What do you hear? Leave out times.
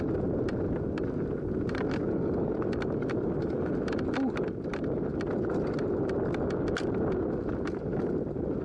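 Mountain bike descending a rough dirt singletrack at race pace: a steady rolling rumble of tyres on dirt and stones, with frequent sharp clicks and knocks as the bike rattles over the bumps.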